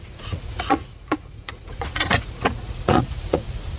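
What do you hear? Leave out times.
Hand saw cutting through a split bamboo culm held in a bench vise: two runs of quick, even strokes.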